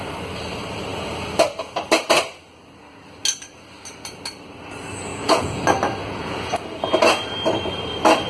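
Wooden spatula knocking and scraping against a metal pan while stirring a thick cornflour paste: a quick run of sharp knocks about one and a half seconds in, then scattered knocks through the second half.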